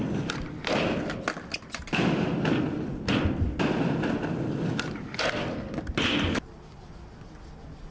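Skateboard wheels rolling on concrete, broken by several sharp knocks and thuds as the board is popped, flipped and strikes a low metal flat bar in a kickflip backside tailslide attempt. The noise cuts off suddenly about six and a half seconds in.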